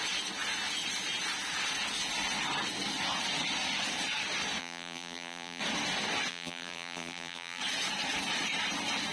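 Pressure washer running steadily, its wand's water jet spraying against a motorcycle's front wheel and the concrete.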